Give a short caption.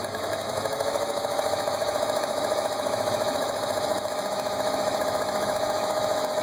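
Singer 221 Featherweight sewing machine running in bursts of free-motion stitching with a darning foot, stopping briefly several times. Its pitch rises as it gathers speed after each pause.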